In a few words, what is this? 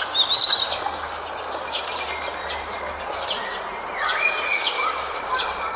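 crickets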